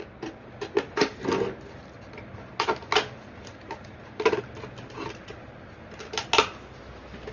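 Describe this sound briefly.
A knife cutting a thin 1-litre plastic soft-drink bottle, with irregular clicks and crackles from the plastic as it is cut and handled.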